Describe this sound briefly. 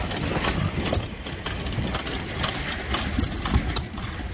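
Antique stationary gas engines running, with irregular sharp clicks and knocks over a steady mechanical background.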